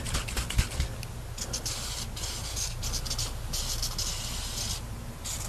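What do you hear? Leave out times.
Aerosol can of chemical paint stripper spraying in several hissing bursts with short pauses between them, over a steady low hum.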